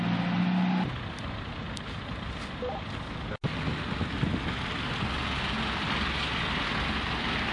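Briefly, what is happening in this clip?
Diesel engine of a snow-clearing backhoe loader running steadily under load, with a held low hum.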